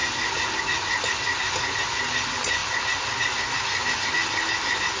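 Caramel sauce of butter and cream simmering and bubbling in a saucepan as it thickens, with a few faint clicks of a whisk being stirred through it.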